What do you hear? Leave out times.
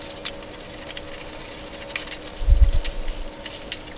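Steel trowel scraping and smoothing gritty sand-and-cement deck mud.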